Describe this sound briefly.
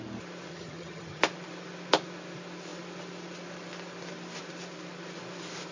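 Plastic pillow packaging rustling and crinkling as it is pulled off rolled polyester-fibre pillows.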